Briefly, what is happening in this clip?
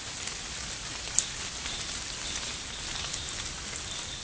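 Steady faint hiss of a trail camera's microphone at night.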